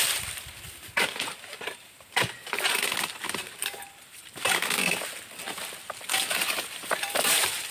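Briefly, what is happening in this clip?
Oil palm dodos, a chisel on a long metal pole, hacking into palm frond bases.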